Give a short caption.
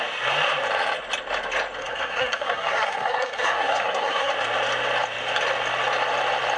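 Dirt-track race car's engine running under power, heard from inside the cockpit over a loud, continuous rattle of the car's body.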